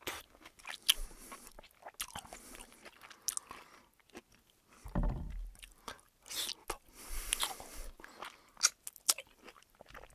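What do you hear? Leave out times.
A person chewing and biting food while eating with his hands, in short irregular bursts of mouth and food sounds.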